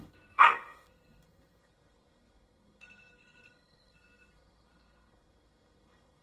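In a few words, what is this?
phone alarm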